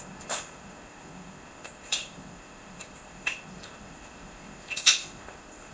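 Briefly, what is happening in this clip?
Eating sounds of people eating fufu and okra soup by hand: about six short, sharp clicks and smacks.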